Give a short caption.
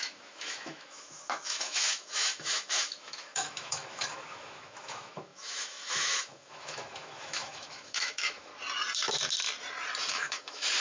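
Aerosol can of liquid spray grease hissing in short bursts onto a lathe's carriage rack gear.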